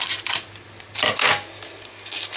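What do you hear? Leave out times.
A foil trading-card pack being opened and its cards handled: a series of short crinkles and rustles from the wrapper and the cards.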